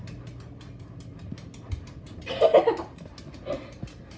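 Light, quick ticking of a small dog's claws on a tile floor, several clicks a second, as the dog steps on its hind legs. About halfway through there is a short vocal sound from a person.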